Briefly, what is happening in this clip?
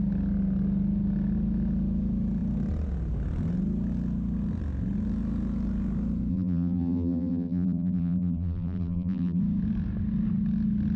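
ATV engine running steadily as the quad is ridden along a rough dirt trail, its pitch dipping and picking back up several times as the throttle eases off and opens again.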